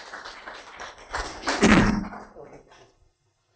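Microphone handling noise: a run of light taps and knocks, then a loud, heavy thud with rustling about two seconds in, as the microphone is fitted or adjusted.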